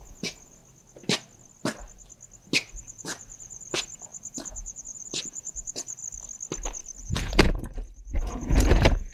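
Crickets trilling steadily at night, with footsteps landing about every two-thirds of a second. A louder low rumble and rustle comes in around seven and a half to eight and a half seconds in.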